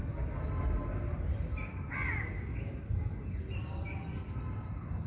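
Bird calls: one louder call about one and a half seconds in, a few short chirps, and a fast run of repeated chattering notes just after, over a low steady background rumble.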